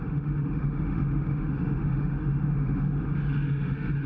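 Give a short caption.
Wind rushing over the microphone of a bicycle-mounted camera at about 23 mph, a steady rumble with no letup.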